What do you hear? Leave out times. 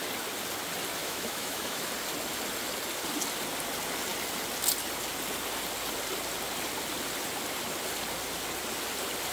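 Shallow, rocky stream flowing steadily over stones.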